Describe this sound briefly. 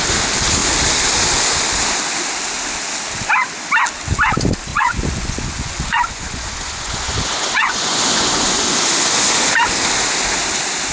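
A small terrier yapping.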